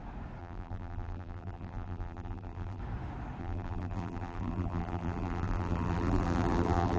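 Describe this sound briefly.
Street traffic.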